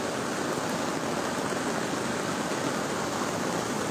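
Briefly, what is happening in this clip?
Muddy floodwater rushing and churning as a torrent through a drainage channel and over its concrete edge: a steady, loud rush of water.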